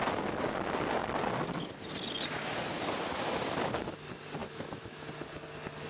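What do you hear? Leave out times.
Wind buffeting the microphone and water rushing past a motorboat under way, cut into several short stretches.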